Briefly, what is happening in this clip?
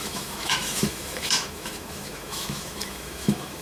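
Metal loaf tins knocking and clinking as they are set down and shifted on a silicone mat, with bread dough pressed into them by gloved hands. Scattered single knocks.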